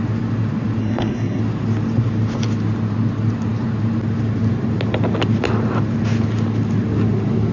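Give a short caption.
Small metal clicks and taps as lathe compound-rest parts and small hand tools are handled on a bench.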